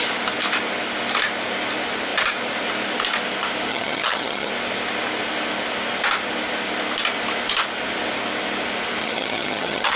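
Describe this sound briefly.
Computer keyboard keys pressed one at a time in irregular clicks, some in quick runs, over a steady whirring hum from the computer's cooling fans.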